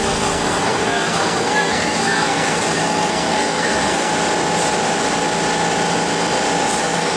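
Pullman Standard R46 subway train standing at the platform with its doors open, its onboard equipment giving a steady hum with several held tones under a busy underground station.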